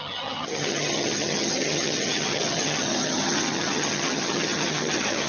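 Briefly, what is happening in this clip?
Dudhdhara waterfall on the Narmada river, water falling and rushing in a steady loud roar.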